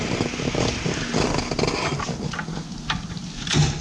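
Light handling noises of plastic soda-fountain dispenser parts over steady background room noise, with a small click about three seconds in and a sharp plastic knock near the end as a diffuser is pushed up into a dispenser valve.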